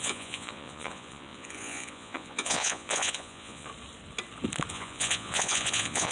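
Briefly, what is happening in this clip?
Bicycle rolling along a concrete sidewalk.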